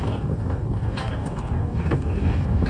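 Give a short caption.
Small boat's engine running steadily with a low rumble, and a few sharp knocks on the boat.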